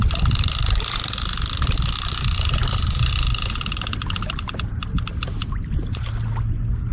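A fishing reel's drag clicking rapidly as a big hooked fish pulls line off against it. The clicks thin out and slow from about four and a half seconds in and stop near the end. A low rumble of wind and water runs underneath.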